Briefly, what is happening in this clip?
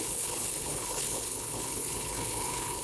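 Drill press running with a 100-grit drum sander, sanding the tight curves of a teak workpiece.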